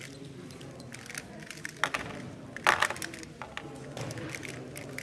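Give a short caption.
MGC magnetic Square-1 puzzle being turned fast in a speedsolve: a rapid run of plastic clicks and clacks from the layer turns and slices, with a few louder snaps.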